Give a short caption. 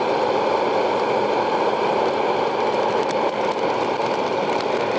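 PopLite hot-air popcorn popper running: a steady fan-motor drone, with kernels rattling and popping in the chamber as they are blown about.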